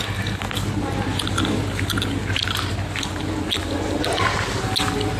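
Scattered light crackles and clicks at an uneven pace, a few sharper ticks among them, over a faint low hum.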